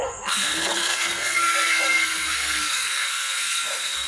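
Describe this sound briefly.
Cordless power saw cutting into the wooden floor edge of an old trailer.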